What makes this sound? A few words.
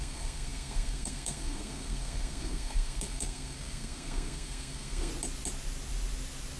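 computer clicks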